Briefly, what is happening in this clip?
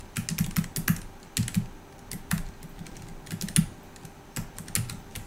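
Typing on a computer keyboard: a faint, irregular run of key clicks with brief pauses between bursts.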